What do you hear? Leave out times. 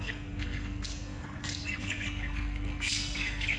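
Pet budgerigars chattering.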